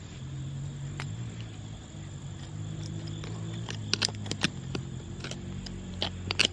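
A hand scraping and digging through loose soil and buried debris in a post hole. From about three and a half seconds in comes a quickening run of sharp clicks and scrapes as buried glass shards knock against each other. A low steady hum runs underneath.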